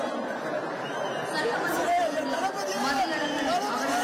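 Crowd chatter: many voices talking at once, none standing out, at a steady level.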